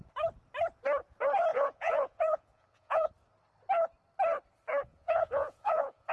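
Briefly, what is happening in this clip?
A pack of three beagles baying with rapid, short, overlapping barks as they run a scent track. The cry breaks off briefly a few times and picks straight back up.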